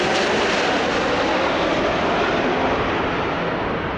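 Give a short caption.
Boeing 777-300 twin-engine jet airliner on final approach passing low overhead.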